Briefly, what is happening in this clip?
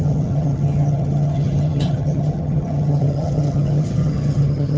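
A 71-931M Vityaz-M low-floor tram running along the track with a steady low rumble.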